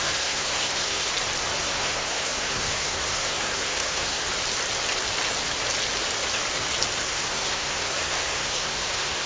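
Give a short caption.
Steady rain falling: an even, unbroken hiss with a few sharper drop hits here and there.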